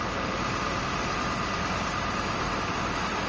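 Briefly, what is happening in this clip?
A work vehicle's engine idling steadily, with a thin steady whine above it.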